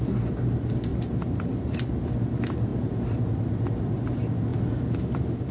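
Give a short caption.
Newborn pitbull terrier puppies suckling at their mother, small scattered smacking clicks over a steady low hum.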